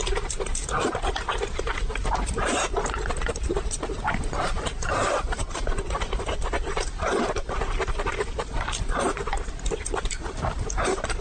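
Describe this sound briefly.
Mukbang eating sounds: a person chewing mouthfuls of rice and saucy braised food, with many short wet smacks and mouth clicks and audible breathing between them.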